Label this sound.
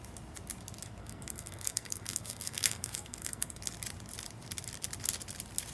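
packaging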